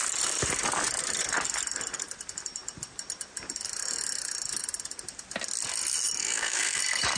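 Fishing reel being cranked, its gears giving a faint, rapid clicking.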